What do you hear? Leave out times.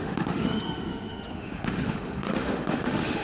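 Fireworks going off over the beach in a continuous run of sharp bangs and crackles, with people talking close by.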